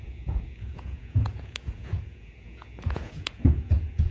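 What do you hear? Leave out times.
Handling and movement noise from a hand-held phone being carried along a barbell.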